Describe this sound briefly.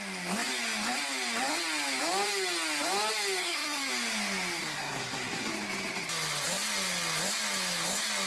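Suzuki RG500 Gamma's two-stroke square-four engine, breathing through two 2-into-1 exhausts, revved at a standstill. The throttle is blipped over and over, so the pitch climbs and falls.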